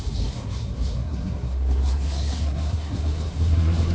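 Gloved hands rubbing a dry cure into a salmon roe skein in a paper-towel-lined dish: faint rubbing and rustling, over a steady low rumble.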